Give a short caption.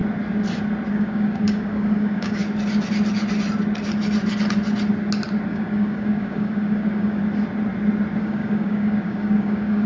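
MIG welding aluminum with aluminum wire and argon through a standard Hobart MIG gun, without a spool gun.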